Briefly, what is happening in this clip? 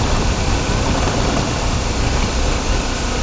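BMW G 310 GS single-cylinder motorcycle riding down a gravel road: a steady low rumble of engine and tyres under wind rush on the microphone.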